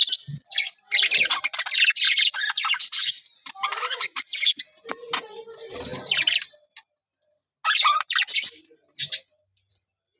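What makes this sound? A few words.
budgerigar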